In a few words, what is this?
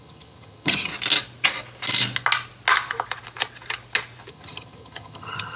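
plastic cover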